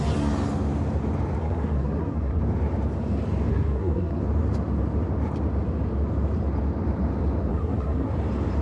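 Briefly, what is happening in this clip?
Car driving on a paved road, heard from inside the cabin: a steady low rumble of engine and tyres.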